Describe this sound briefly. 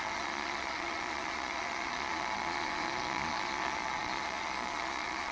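Truck-mounted crane's engine running steadily while it hoists a load on chains, a continuous even drone.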